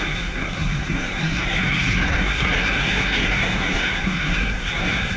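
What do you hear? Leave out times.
Wind rushing and buffeting over the microphone of a camera on a galloping racehorse, with the horse's hoofbeats on the dirt track underneath.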